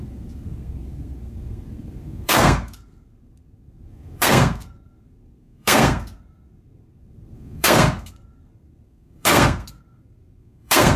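Six single gunshots from a .30 carbine fired one-handed, about one and a half to two seconds apart, each echoing briefly off the walls of an indoor range. A fainter bang follows near the end.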